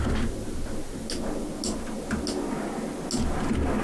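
Computer keyboard keys tapped faintly, several separate clicks a fraction of a second to a second apart: keyboard shortcuts nudging a glyph's spacing.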